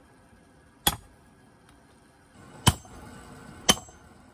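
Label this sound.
hammer and chisel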